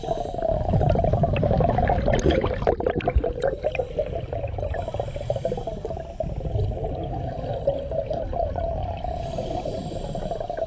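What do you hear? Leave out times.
Muffled underwater sound through a camera housing.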